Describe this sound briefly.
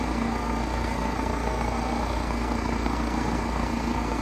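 A van's engine idling steadily.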